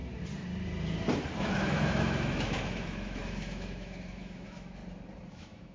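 An engine running, growing louder about one and a half seconds in and then slowly fading, with a sharp click just before the swell.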